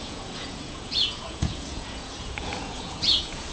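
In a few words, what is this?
bird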